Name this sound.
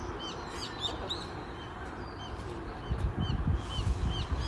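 bird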